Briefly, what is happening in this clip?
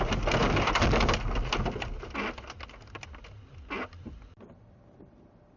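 Car ploughing off the road into deep snow.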